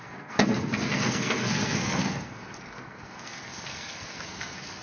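A bucket of water tipped onto a porch canopy roof: a sudden splash and rush of water starting about half a second in, lasting about two seconds, then fading to a faint trickle. The water shoots right over the gutter instead of running into it.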